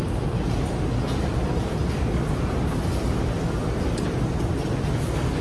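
Long, steep metro escalator running: a steady low rumble of its machinery and moving steps.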